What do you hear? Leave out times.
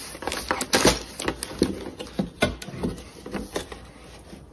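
A dog mouthing and chewing at a cardboard LEGO box: irregular crinkling and scraping with many sharp taps and clicks of teeth on the cardboard.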